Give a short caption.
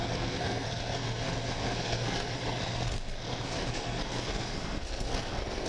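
Passenger train pulling away, heard from the rear end of the train: continuous running noise with its wheels clattering over rail joints and points.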